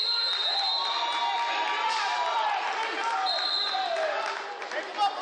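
Shouting from spectators and coaches in a gym during a wrestling bout. A high steady squeal runs for about two seconds and comes back briefly about three and a half seconds in. A sharp thump near the end is the loudest sound.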